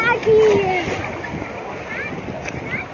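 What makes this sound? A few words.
voice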